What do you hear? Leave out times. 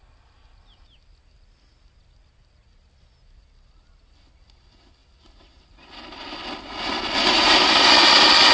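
Ashoka 'simple anar' flowerpot firework fountain hissing as it sprays sparks from the hand.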